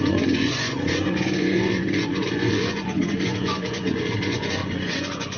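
Dirt bike engine running on the trail, its pitch rising and falling with the throttle.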